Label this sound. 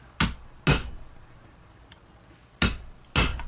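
metal parts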